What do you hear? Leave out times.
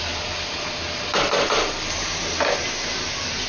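Wooden spoon stirring rice and knocking against the rim of a metal pan in quick groups of taps, over a steady hiss.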